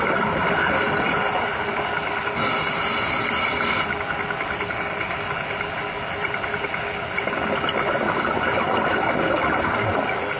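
Steady hissing water noise recorded underwater on a scuba dive. A sharper, brighter hiss lasts over a second about two and a half seconds in and comes again near the end, and the sound cuts off abruptly at the end.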